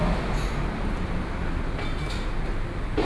Jilin Rd., Taipei City - Walking on the road
Walking on the road, from Dehui St. to Nong'an St., A variety of restaurants and shops, Pedestrian, Traffic Sound, Motorcycle sound
Binaural recordings, ( Proposal to turn up the volume )
Zoom H4n+ Soundman OKM II
15 February, 17:46